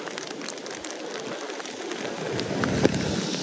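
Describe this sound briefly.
Heavy rain falling, with many close raindrops ticking sharply over the steady hiss.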